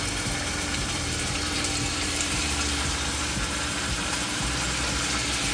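Hot oil sizzling and crackling steadily in a skillet as bacon-wrapped shrimp are laid into it to fry.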